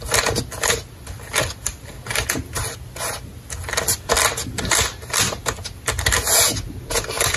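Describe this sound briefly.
MGC V1 3x3 speed cube being turned with bare feet: an irregular run of quick plastic clicks and clacks as the layers turn, with brief pauses between bursts of turns.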